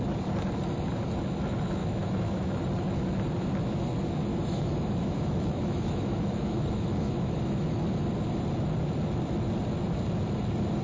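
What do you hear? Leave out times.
Steady cabin noise of a Boeing 777-300ER on final approach, heard from inside over the wing: its GE90 engines and the airflow over the extended flaps make a constant loud rushing noise with a low hum.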